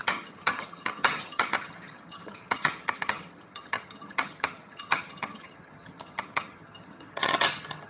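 Gloved hands mixing raw chicken pieces in marinade inside a food-storage container: irregular clicks and knocks against the container, several a second. Near the end there is a longer scraping noise.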